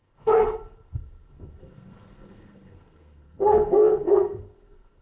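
Dog barking: one bark, then a quick run of three barks about three seconds later.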